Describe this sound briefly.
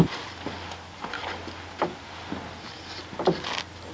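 Irregular light knocks, taps and scrapes of wood on wood as a thin wooden template is handled and shifted on a hewn log, over a steady low hum.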